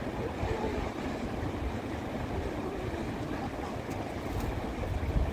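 Steady rush of flowing water, an even wash of noise with no clear strikes or rhythm.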